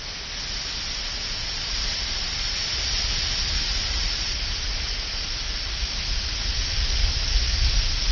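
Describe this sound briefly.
Steady hiss that slowly grows louder, with a low rumble building beneath it: air let out through the pinched neck of an inflated latex balloon.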